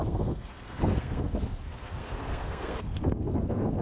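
Wind buffeting the microphone in an uneven rumble, over waves washing against the rocks.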